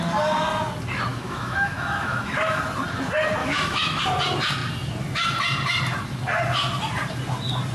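Short, repeated calls of farmyard animals, with a denser run of sharp calls from about three to six and a half seconds in, over a low steady hum.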